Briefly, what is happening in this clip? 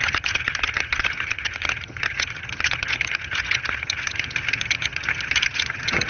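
A windsurf board planing over choppy sea: a steady rush of water and wind, thick with crackling spray and droplets striking close to the microphone.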